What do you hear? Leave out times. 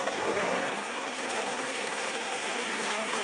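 Sikorsky S-61 helicopter flying overhead, its twin turbine engines and main rotor making a loud, steady noise.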